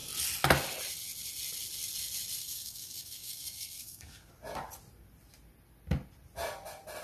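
Transparent resin diamond-painting drills shaken in a plastic drill tray: a steady granular rattling hiss lasting about four seconds that stops abruptly, followed by a few light taps.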